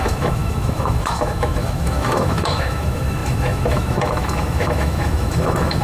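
A few separate light clicks and taps from pliers handling a small nut on the wiper linkage, over a low steady hum.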